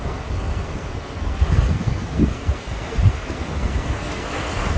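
Hurricane winds rushing through trees in strong gusts, buffeting the microphone in irregular low thumps. The hiss of the wind swells near the end.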